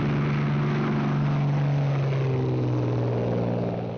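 Propeller aircraft engine running loud and steady, its tone shifting slightly lower about halfway through.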